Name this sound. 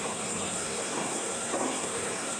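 vacuum cleaner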